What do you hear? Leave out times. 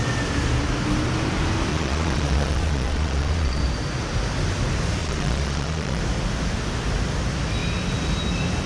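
Steady road traffic on a busy city street.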